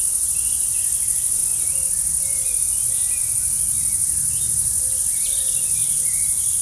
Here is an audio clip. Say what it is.
Soundscapes > Nature
orthoptères Field 2
Orthoptera - crickets, cicadas, grillons... - singing in a glade, 8PM, june 2025, Bourgogne. Birds in the background.
birds, bourgogne, cicadas, crickets, field-recording, insects, nature, Orthoptera, summer